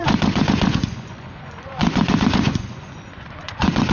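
M2 .50-calibre heavy machine gun firing three short bursts of rapid shots, each under a second long, with a pause of about a second between them.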